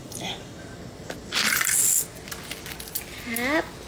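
A half-second burst of rustling and handling noise about halfway through, as a phone is moved about against clothing and fabric. Near the end, a short rising vocal sound.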